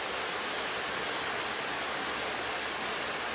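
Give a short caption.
Steady rush of breaking surf and churning water at a river mouth, a continuous noise with no clear breaks.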